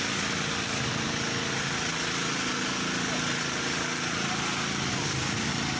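Water tanker's engine running steadily, with a steady hiss of water spraying from its hose onto the road.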